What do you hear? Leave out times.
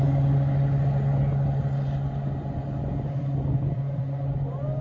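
Single-engine floatplane taking off.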